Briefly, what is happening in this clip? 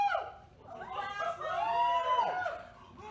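Performers' voices crying out without words.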